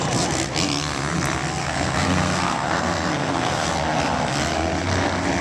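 Motocross dirt bikes racing on the track, several engines running hard and revving up and down.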